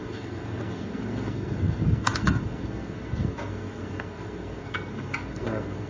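Hands handling a small plastic toy remote controller and its thin metal telescopic antenna on a table: scattered short clicks and taps, a few in quick pairs, over a steady low hum.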